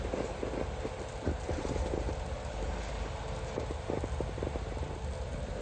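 Low road and engine rumble inside a moving car's cabin, with irregular light taps of raindrops striking the windshield.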